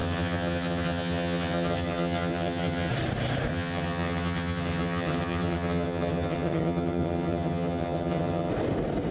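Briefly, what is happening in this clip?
MBTA commuter rail train pulling out past the platform.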